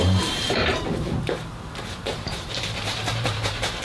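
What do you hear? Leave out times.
Shaving brush working lather over a stubbled face.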